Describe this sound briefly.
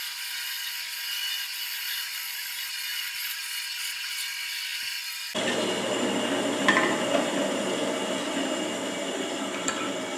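Bandsaw blade cutting through a redwood block, a steady high hiss.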